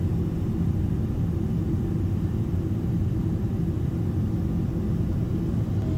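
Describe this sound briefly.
Jet airliner cabin noise at a window seat over the wing: the steady roar of the Boeing 767-400's General Electric CF6 turbofan engines and the airflow in flight.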